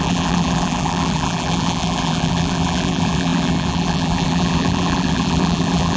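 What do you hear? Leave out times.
Kubota DC-93G combine harvester running while cutting rice: a steady engine hum under the whir of its machinery.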